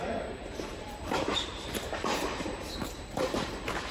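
Tennis ball hit by rackets and bouncing on an indoor hard court: three sharp pops about a second apart, each with a short echo off the hall.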